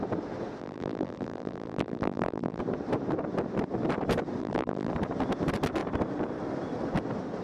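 Strong sea wind blowing over the microphone, heard as a dense, loud rush with frequent irregular crackles and pops.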